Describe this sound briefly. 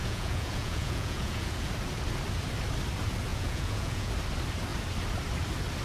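Waterfall: a steady, unbroken rush of falling water, heaviest in a deep low rumble.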